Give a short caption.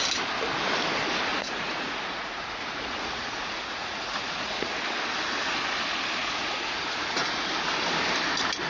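Shallow bay water sloshing and running as a perforated sand scoop is worked and lifted out, water draining through its holes; a steady splashing wash with a few small clicks.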